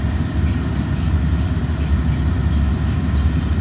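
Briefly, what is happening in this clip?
Steady low background rumble with no clear rises or breaks.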